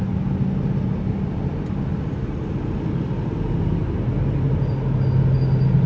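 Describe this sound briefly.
A car driving on a city road.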